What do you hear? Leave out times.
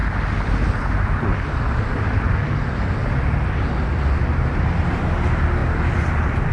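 Steady street traffic: cars driving on rain-wet roads, their tyres hissing on the wet tarmac over a low rumble of engines.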